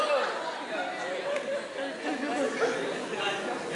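Many people talking at once: indistinct overlapping chatter from a group in a hall.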